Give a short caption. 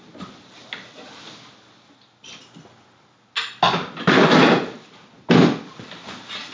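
Insulated fabric walls of a Clam Jason Mitchell ice fishing shelter rustling and its support bars knocking as they are taken out, in irregular bursts.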